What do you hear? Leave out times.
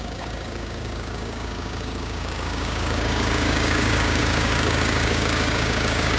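Isuzu Elf truck engine idling steadily, heard up close in the engine bay.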